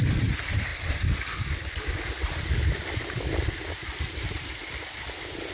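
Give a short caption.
Wind buffeting a phone microphone outdoors: faint, irregular low rumbles in gusts, over a faint steady hiss.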